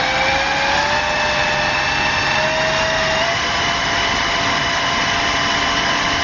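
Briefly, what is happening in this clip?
Power drill spinning the DC motor that serves as the turbine's generator, loaded by a heater.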